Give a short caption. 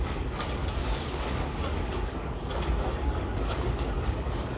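New York City subway train running over a curved elevated steel structure: a heavy low rumble that grows louder as the train comes closer, with brief high squeals from the wheels on the curve.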